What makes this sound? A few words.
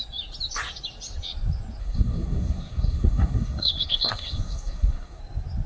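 bird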